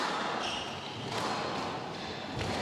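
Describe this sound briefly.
Squash rally: the ball struck by rackets and thudding off the court walls again and again, with players' shoes squeaking on the court floor between shots.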